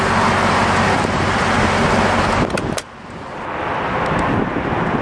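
Wind rushing across the microphone over a low steady hum. About three seconds in there is a sharp click, the noise drops off abruptly, and the wind rush then builds back up.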